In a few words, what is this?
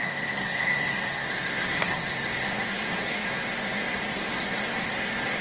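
electrical hum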